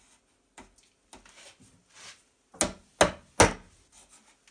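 A hammer driving wooden dowels into drilled holes in a pine board: a few light knocks, then three sharp blows in quick succession a little after halfway.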